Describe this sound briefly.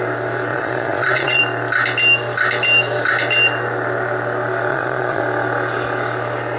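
Ultimate Works Bors Dragonslayer lightsaber's sound-font hum running steadily.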